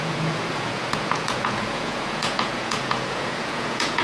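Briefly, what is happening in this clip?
Keys on the front panel of a TC55V CNC controller being pressed.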